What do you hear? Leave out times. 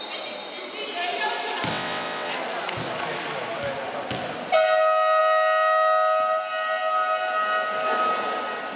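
A basketball bouncing on the court in a large echoing sports hall, with players' voices.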